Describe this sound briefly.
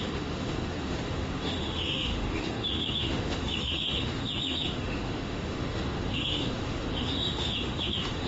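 Baby chicks, Barred Rocks and Ameraucanas, peeping faintly in quick runs of three or four short high peeps, on and off throughout.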